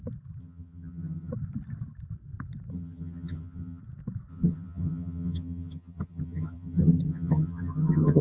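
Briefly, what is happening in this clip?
Muffled underwater sound from a phone microphone held below the surface while swimming: a low churning rumble of moving water with scattered clicks and knocks.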